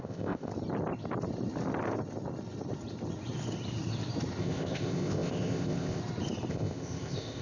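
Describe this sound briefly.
Motorcycle engine running while riding, with wind rushing over the microphone.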